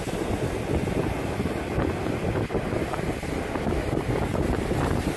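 Wind buffeting the microphone in irregular gusts over the wash of ocean surf breaking on the beach, growing louder near the end.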